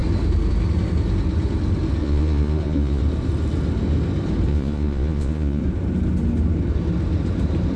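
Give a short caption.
Inside the passenger cabin of a Scania K280UB bus, its Scania DC9 diesel engine running with a steady low drone.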